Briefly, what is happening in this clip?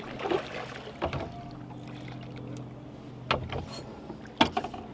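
Scattered knocks and clatter aboard a small fishing skiff, over a faint steady hum, as a hooked fish is worked to the landing net.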